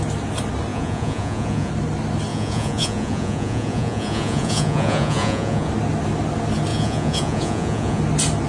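Steady low hum of kitchen ventilation, with a few short sharp clicks from a hand air pump being worked to inflate a monkfish.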